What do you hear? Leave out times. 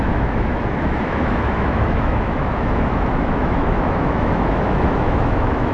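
Car driving on city roads.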